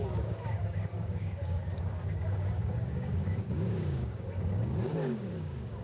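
Engine of a pulling vehicle running with a steady low drone, revved up and back down twice in the last two seconds, with crowd voices over it.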